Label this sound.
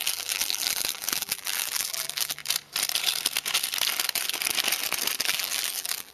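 plastic wrapper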